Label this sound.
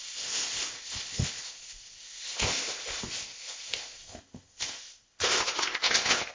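plastic bags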